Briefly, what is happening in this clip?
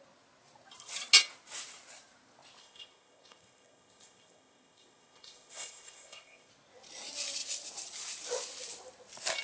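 Hands layering sliced onion and green pepper into an aluminium pot of raw beef ribs: soft rustling of the vegetables and a few sharp clinks and knocks against the pot.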